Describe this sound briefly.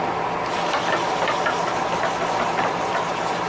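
Small clicks and taps of a paint bottle and a fine brush being handled against a plastic lure and the bench.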